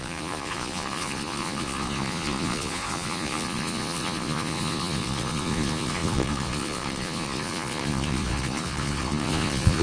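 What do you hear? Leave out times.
Water from a hose jetting steadily into a metal tub of water and splashing, as a lion wades in it. A few sudden louder knocks stand out along the way.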